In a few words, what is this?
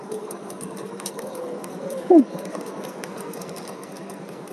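scooter engine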